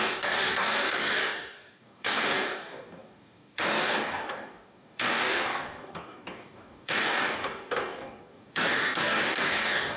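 Hammer blows on a steel punch driving the old bushing's cut metal sleeve out of a leaf spring eye. There are about ten sharp metallic strikes at irregular intervals, some in quick pairs, and each leaves a ringing tail.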